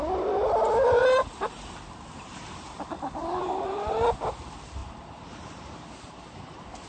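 Domestic hen giving two long drawn-out calls, each rising in pitch for about a second and breaking off sharply, the second about three seconds after the first. Quieter clucking starts up near the end.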